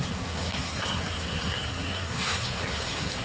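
Small birds chirping, with a short trill in the middle, over a low steady background. A few light clicks and crinkles come from a plastic zip bag being handled and sealed.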